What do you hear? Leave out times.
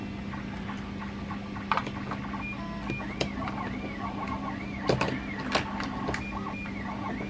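Sharp clicks and knocks of plastic parts, a connector and wires being handled, over a steady low hum.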